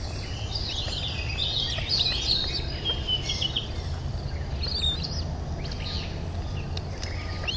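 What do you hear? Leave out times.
Many small birds singing and chirping in the background in a busy chorus, over a steady low rumble of outdoor noise on the microphone.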